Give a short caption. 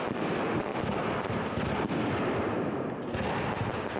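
Professional aerial fireworks display: shell bursts going off in quick succession, loud bangs overlapping one another with their echoes, starting abruptly at the outset.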